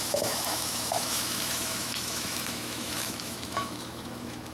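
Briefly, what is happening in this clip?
Maitake (hen of the woods) mushrooms sizzling in butter and oil in a nonstick frying pan.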